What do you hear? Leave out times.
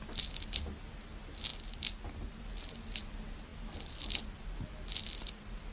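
A snail eating.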